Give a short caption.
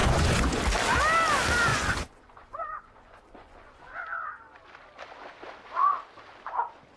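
Water splashing and sloshing as an animal-like creature thrashes in it, with high arching squeals.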